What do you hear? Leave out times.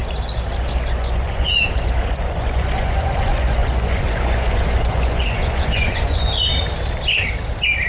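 Nature ambience of several birds chirping and calling, short quick chirps and brief falling calls, over a steady low rumble.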